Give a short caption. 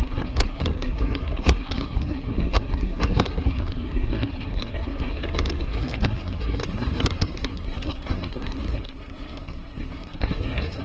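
Mountain bike ridden over a dirt forest trail: tyres crunching over the ground and a dense, rapid clatter of chain and frame rattling over bumps, over a steady low rumble.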